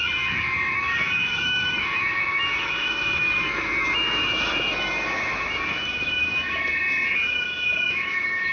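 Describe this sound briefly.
Two-tone sirens of German fire brigade and THW emergency vehicles, each stepping back and forth between two pitches, with the engine and tyre noise of passing traffic.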